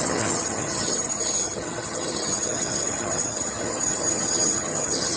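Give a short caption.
Metal lathe cutting a very hard steel part: steady machining noise with a high, sustained squeal from the cutting tool. The squeal goes with the hardness of the steel, which the machinist says takes half an hour to cut even a little.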